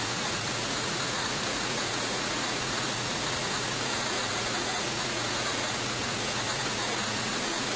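A steady, even hiss, like static, at an unchanging level with no distinct events in it.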